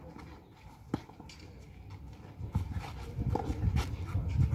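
Tennis rally on a clay court: sharp pops of the ball off the racket strings and the court, a few in all, spaced roughly a second apart. A low, uneven rumbling noise takes over in the second half and is louder than the hits.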